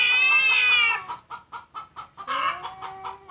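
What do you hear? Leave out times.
Cats yowling at each other in a face-off: long, wavering, baby-like wails that rise and fall in pitch.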